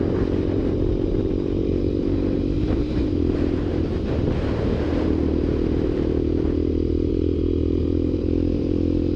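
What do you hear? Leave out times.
Motorcycle engine running steadily at road speed on a dirt road, with tyre noise from the loose surface.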